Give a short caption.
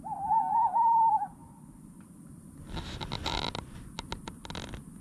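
An owl hooting: one long wavering hoot.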